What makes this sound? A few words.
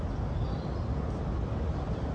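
fountain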